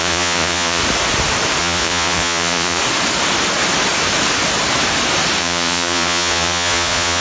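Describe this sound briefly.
Waterfall and rocky mountain stream: loud, steady rush of white water pouring over rocks.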